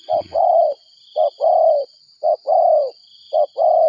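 Spotted dove cooing: four two-part phrases, each a short note followed by a longer note that falls at its end, repeated about once a second.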